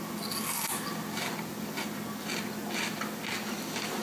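A crisp crunch as teeth bite into a slice of raw red bell pepper coated in a crust of old Nutella, about a second in, followed by faint crunching chews about twice a second.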